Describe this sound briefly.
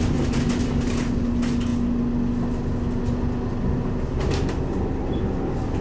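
Inside a CAF Urbos 3 tram on the move.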